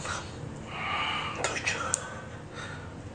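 A man breathing hard and whispering through exhalations while working out with a dumbbell, with two sharp clicks about two seconds in.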